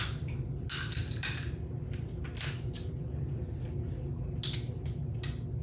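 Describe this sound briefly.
Snow crab leg shells being cracked and snapped apart while eating: a run of irregular sharp cracks.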